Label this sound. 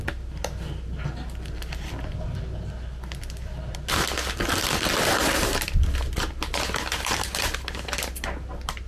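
plastic packaging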